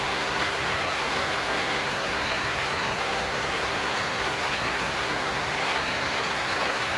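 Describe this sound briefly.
Steady, even outdoor hiss of noise, with no distinct events.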